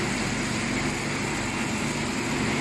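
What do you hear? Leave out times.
Small air-cooled engines of two remote-controlled ride-on power trowels running steadily as the machines work across a concrete floor.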